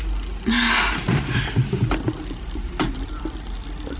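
Handling noise: a brief rustle, then a few sharp clicks or taps spread over the next couple of seconds, over a low steady hum.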